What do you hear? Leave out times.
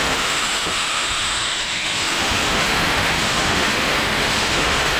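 Electric angle grinder grinding down the blade edge of a four-blade metal outboard propeller to trim the blades to a smaller size.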